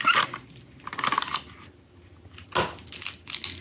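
Handling of a cardboard box of plastic gel pens: the pens slide out of the box and rattle and click against each other, with paper rustling. A sharp click a little under three seconds in is the loudest sound, followed by a few lighter clicks.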